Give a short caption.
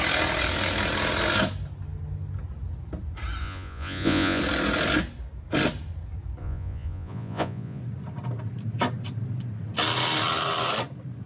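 Cordless drill driving screws into a wooden frame.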